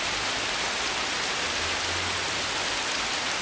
via Oidio, Parabiago, Temporale estivo
Un temporale estivo rinfresca un caldo pomeriggio di agosto
Parabiago Milan, Italy, 15 August 2007, 11:30